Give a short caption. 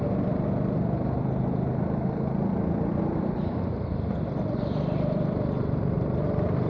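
Racing go-kart's engine heard on board at race pace, its revs rising and falling through the corners, with other karts running close by.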